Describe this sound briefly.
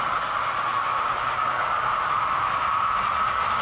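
Model trains running on a large model railway layout: a steady whir of small motors and wheels on track.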